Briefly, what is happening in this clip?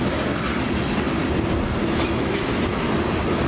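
Freight train of tank cars rolling past close by: a loud, steady rumble of steel wheels with a continuous clickety-clack on the rails.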